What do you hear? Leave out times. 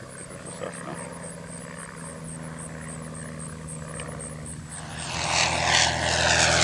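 Van's RV-6A light aircraft's piston engine and propeller during a low flyby.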